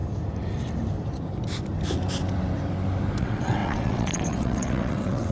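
Small pump spray bottle spritzing liquid onto a dug-up buffalo nickel to show its date: three quick hissing sprays about one and a half seconds in. About two-thirds of the way through the coin gives a light metallic clink, over a steady low hum.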